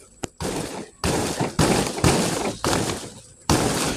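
Banana plant's leaves and dry leaf sheaths rustling and crackling in short bursts, about two a second, as the trunk is pushed and shaken by hand, with one sharp snap near the start.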